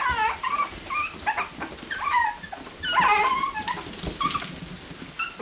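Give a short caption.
Mini Shichon puppies yipping and whining as they play-wrestle.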